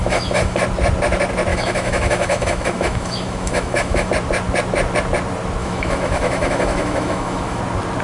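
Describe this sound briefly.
Pastel pencil scratching on pastel paper in quick, repeated short strokes, the artist shading in the dark tip of a drawn beak.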